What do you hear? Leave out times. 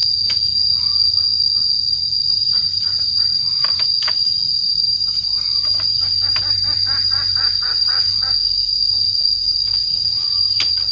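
Steady high-pitched drone of insects, with faint scattered clicks and knocks.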